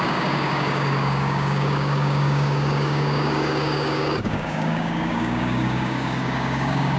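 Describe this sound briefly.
Tractor engine running and revving. A whine climbs and levels off, starting over several times with low engine tones that shift in pitch.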